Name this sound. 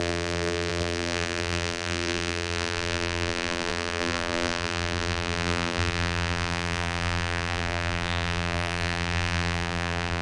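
vehicle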